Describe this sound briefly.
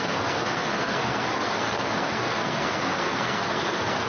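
Steady rushing of a mountain stream running over rocks.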